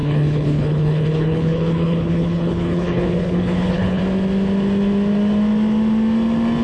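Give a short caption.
A vehicle's engine under way on a race circuit, its note rising and falling with speed.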